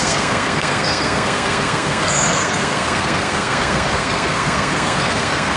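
Eurasian treecreeper giving a few very high, thin call notes at irregular intervals, the clearest a short slightly falling note about halfway through. Under the calls is a steady rushing background hiss.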